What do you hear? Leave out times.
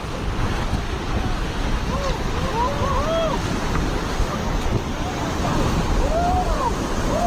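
Whitewater rapids rushing loudly around an inflatable raft, with wind buffeting the microphone.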